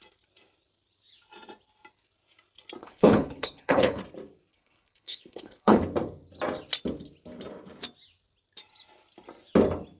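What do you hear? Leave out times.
Metal tongs clinking and knocking against charcoal heat beads and the cast iron lid of a camp oven as the beads are set onto it, in several irregular clusters of clicks with quiet gaps between.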